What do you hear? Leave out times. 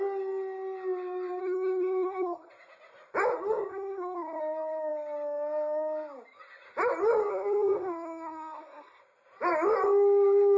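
Dog howling.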